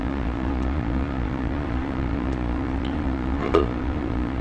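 Steady low machine hum at one constant pitch, with one short clack about three-quarters of the way through.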